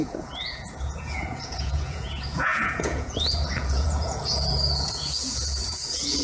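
A few short, high rising chirps and a thin steady high tone from small animals over a quiet outdoor background with a low rumble, then a brief falling cry near the end.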